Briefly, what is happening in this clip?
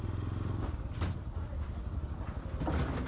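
Small motorcycle engine running steadily while being ridden slowly.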